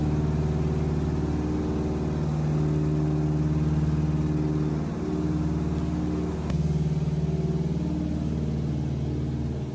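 Twin radial engines of a Beech 18 running steadily, a loud low drone heard from inside the aircraft, with a brief dip about five seconds in and a faint click just before seven seconds.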